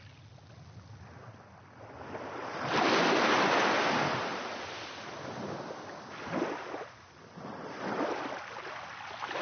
Newton-by-the-Sea, Northumberland, UK - Sea Recording at Football Hole
Stereo MS recording of the incoming tide at Football Hole in Northumberland